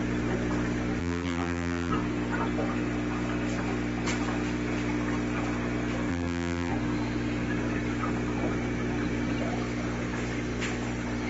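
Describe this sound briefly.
Steady hum from an aquarium air pump with the fine bubbling of its sponge filter, and a few soft clicks.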